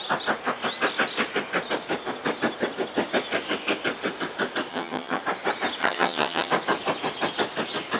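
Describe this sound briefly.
LNER B12 inside-cylinder 4-6-0 steam locomotive working a train, its chuffing exhaust beats coming fast and even and growing steadily louder as it approaches.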